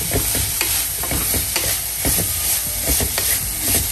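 Crushed coconut, green chilli and ginger mixture sizzling steadily in hot coconut oil in a clay pot, stirred and scraped with a spatula in frequent short strokes against the pot: the masala being fried until its raw smell goes.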